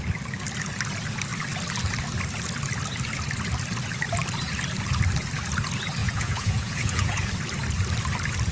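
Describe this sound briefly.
Small stream flowing over rocks: a steady rush of water.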